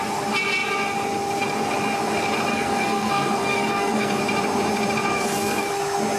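CNC router spindle running steadily with a tapered carving bit cutting relief into MDF: a constant whine of several held tones over a hiss of cutting noise.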